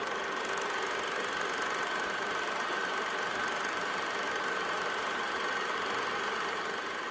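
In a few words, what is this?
film projector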